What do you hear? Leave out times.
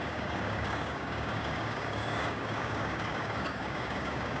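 Peterbilt 362 cabover truck's diesel engine running steadily as the truck drives down off a trailer ramp and rolls away slowly, with a few short clicks.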